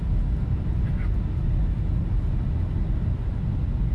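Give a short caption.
Steady low roar of a jet airliner's engines and rushing air, heard inside the cabin in flight.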